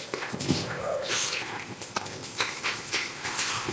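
Scattered light knocks, clicks and rustles of people moving and handling things at a table, with no talk.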